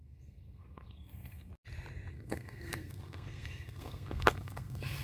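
Footsteps on rocky dirt, starting after a brief dropout about one and a half seconds in and getting louder toward the end, with scattered clicks.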